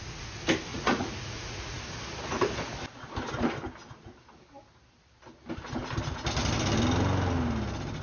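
Toro Recycler push mower's single-cylinder four-stroke engine pull-started on a shot of quick-start fluid: after some knocking from the first pulls, it catches about five and a half seconds in. It speeds up briefly, then winds down and dies as the fluid burns off, the fire-and-die expected when running only on starting spray.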